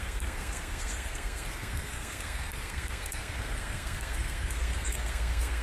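Wet snow falling and dripping: a steady soft hiss with scattered light ticks of flakes and drops, over a steady low rumble.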